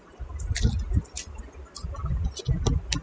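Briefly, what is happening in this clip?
Scattered sharp clicks, about ten of them at irregular spacing, over repeated low dull thumps.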